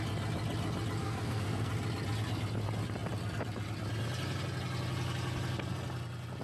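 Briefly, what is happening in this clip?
1955 Pontiac truck's engine running steadily while the truck is driven, heard from inside the cab.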